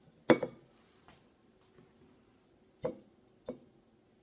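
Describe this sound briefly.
Handling of lab gear on a tabletop: knocks and clinks.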